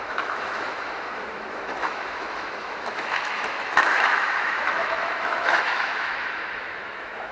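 Inline hockey play: the rolling of skate wheels on the rink floor, with scattered clicks of sticks and puck. There is one sharp knock about three and a half seconds in, and the rolling noise is louder after it, then slowly fades.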